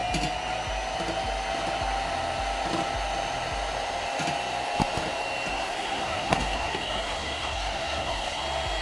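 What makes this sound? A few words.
hand mixer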